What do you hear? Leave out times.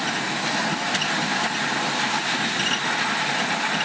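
Steady road noise of a car driving at highway speed, heard from inside the cabin: tyres on the pavement and wind.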